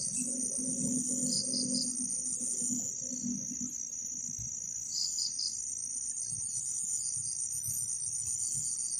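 Night insect chorus: crickets trilling steadily and high-pitched, with short chirps in groups of three repeating every few seconds.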